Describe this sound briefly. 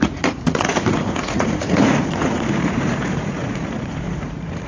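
Roller skate wheels rolling over rough pavement.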